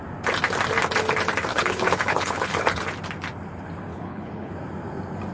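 Spinning fishing reel clicking rapidly for about three seconds, a fast, even clicking whir, while a hooked fish is brought in.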